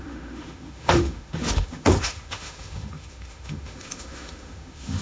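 A few faint knocks and scrapes of hand and phone handling, about a second in, twice more a second later, and again near the end, as excess plumber's putty is wiped from around a newly fitted tub drain flange.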